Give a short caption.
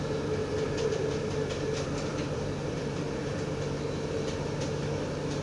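NS DM'90 diesel multiple unit running at speed, heard from the driver's cab: a steady low diesel engine hum over wheel and rail noise.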